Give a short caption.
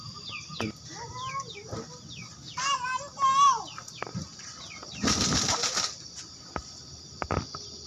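Thin plastic sheeting of a small homemade hot-air balloon rustling and flapping in irregular bursts, the biggest late on, over a steady high drone and repeated short descending chirps.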